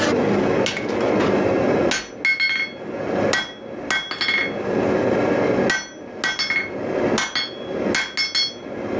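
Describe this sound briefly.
Hot spring steel forged by hand hammer on an anvil.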